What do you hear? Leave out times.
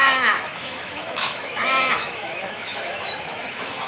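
Cormorant colony calls at the nest.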